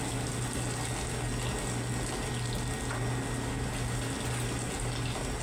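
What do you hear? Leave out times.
Water poured from a jug into a stainless steel pot of lentils and vegetables on the stove, splashing into the mixture.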